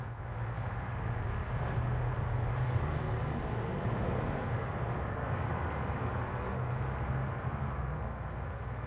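A steady low rumble with a rushing hiss above it, a little louder in the middle and easing off near the end.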